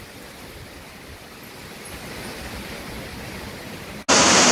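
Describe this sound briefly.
Wind moving through tall trees, fairly quiet.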